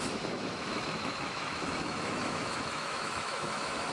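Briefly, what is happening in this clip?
Street traffic: cars and trucks driving past.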